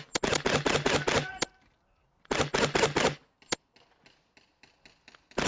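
Airsoft gun firing close by in quick strings of shots, about eight a second. A burst of about a second and a half comes first, then a shorter burst, a single shot and faint scattered shots further off, and another burst starts near the end.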